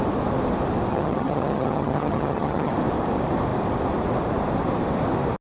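River rapids rushing steadily over rocks, a continuous even wash of water noise that cuts off abruptly near the end.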